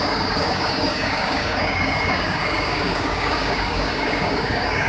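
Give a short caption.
Sugar-cane mill machinery running: a steady, dense clatter and hum from the cane carrier, crushing rollers and their gear drives.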